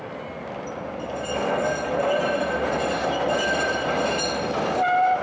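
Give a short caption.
Linke-Hofmann-Busch articulated tram rolling through a curve in street track, its wheels squealing in several long, steady high tones over a low rumble.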